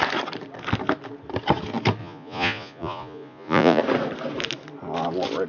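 A cardboard trading-card box being torn open and crushed, with irregular crackles and snaps of cardboard and rasping tears about two and a half seconds in and again about three and a half seconds in.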